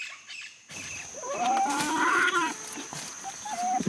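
A long animal call that rises and then falls in pitch, followed by a few shorter calls near the end, over a steady high-pitched whine that starts about a second in.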